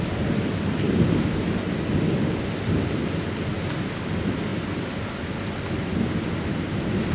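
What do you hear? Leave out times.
Thunder rumbling in a thunderstorm.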